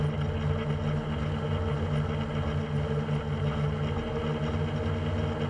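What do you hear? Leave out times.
Small motorboat's engine running steadily at cruising speed, with a rush of wind and water past the boat.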